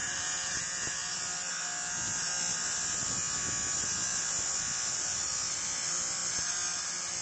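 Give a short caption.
Compressed air blasting from an air-filter cleaning wand inside a large hay grinder air filter, blowing the dust out through the filter element: a loud, steady hiss with a low hum under it.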